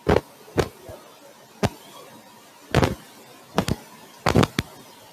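A series of about six short, sharp clicks and knocks at irregular intervals, with two close pairs near the end.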